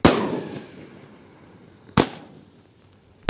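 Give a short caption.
A 200 gram consumer firework cake firing its shots: three sharp, loud reports, the first and last each trailing off in a rolling echo.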